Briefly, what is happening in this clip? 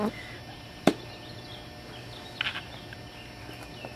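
An insect buzzing briefly close by.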